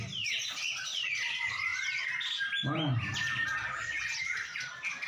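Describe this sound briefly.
Many caged competition songbirds singing at once, a dense mix of overlapping chirps, trills and squawks.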